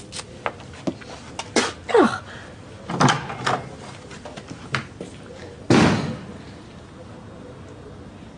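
A woman's short pained gasps and cries, then a door slams shut about five and a half seconds in, the loudest sound, its echo dying away.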